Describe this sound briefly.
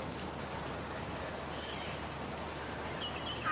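Steady high-pitched drone of an insect chorus, crickets or cicadas, with a few short bird chirps.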